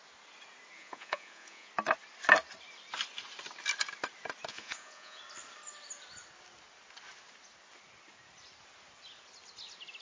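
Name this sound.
birds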